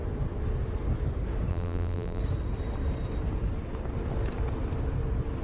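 Steady wind noise on an action camera's microphone mixed with city traffic, recorded while riding a bicycle through streets.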